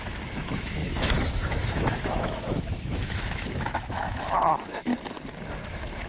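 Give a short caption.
Mountain bike descending a rough dirt forest trail at race pace, heard through an action camera: wind buffeting the microphone, tyres running over dirt and loose stones, and the bike rattling and knocking over every bump.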